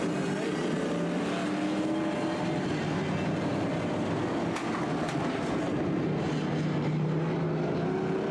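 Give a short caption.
Several dirt-track race trucks' engines running around the oval at once, their pitch rising and falling as the trucks pass and speed up.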